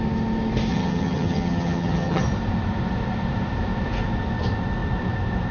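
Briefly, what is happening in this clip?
Cabin of a Siemens C651 metro train at a platform.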